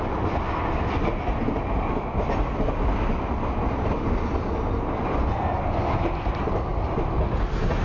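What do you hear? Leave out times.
Tank cars of a freight train rolling past close by: a steady rumble of steel wheels on rail.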